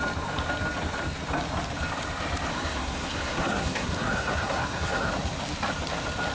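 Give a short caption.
Fowler steam roller's steam engine running, a steady hiss and mechanical clatter.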